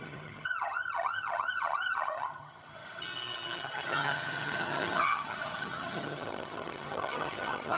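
Ambulance siren in a fast yelp, about three rising and falling sweeps a second, starting suddenly about half a second in and stopping after a couple of seconds. A short steady horn-like tone follows, then shouting voices and vehicle noise.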